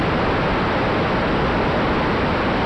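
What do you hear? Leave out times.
Steady rush of wind buffeting the onboard action camera's microphone on an E-flite T-28 Trojan RC plane in flight, mixed with the plane's propeller and electric motor, with a faint steady tone running underneath.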